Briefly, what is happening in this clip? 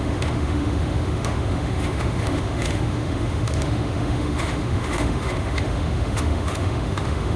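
Scattered small metallic clicks and ticks of a screwdriver and hands working screws and parts on a metal camera-tube module, over a low steady hum.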